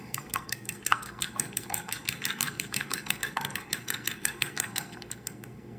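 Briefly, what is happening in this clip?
Eggs being beaten in a glass bowl.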